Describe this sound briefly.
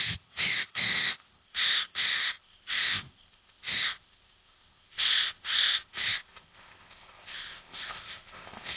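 Blue-crowned hanging parrot giving short, shrill, harsh calls in irregular runs, over a steady high drone of insects.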